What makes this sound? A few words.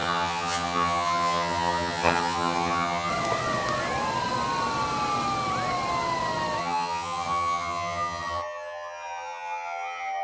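siren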